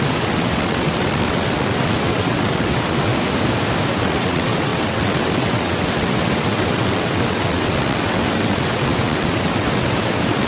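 Steady, even hiss like static, with no distinct sounds standing out of it.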